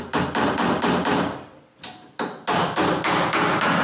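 Hammer driving a nail through a door jamb into a pre-drilled wooden spacer: a quick run of blows, a pause of about a second, then a longer run, about four to five blows a second.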